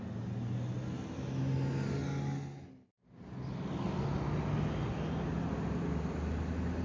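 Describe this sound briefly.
Intercity coach buses driving past through a junction in traffic, their diesel engines running loud.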